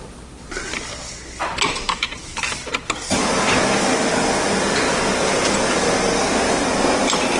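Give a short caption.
Socket ratchet clicking in short bursts, stroke after stroke, as it backs off the water-pump impeller nut on a Honda GL500 engine.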